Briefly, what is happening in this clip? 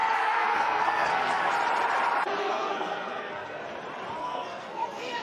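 Football match sound.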